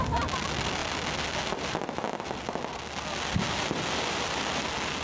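Aerial fireworks bursting overhead: a steady crackling hiss, with a cluster of sharp cracks around two seconds in and a deep boom of a shell bursting about three and a half seconds in.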